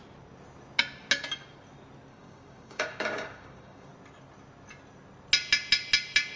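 Cast aluminum clinking against cast aluminum as the cut-out shelf is worked free of the cut-open intake manifold. There are a few sharp clinks about a second in, a short scraping clatter about three seconds in, and a quick run of five knocks near the end.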